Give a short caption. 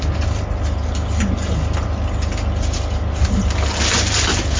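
Clear plastic packaging being handled and pulled open.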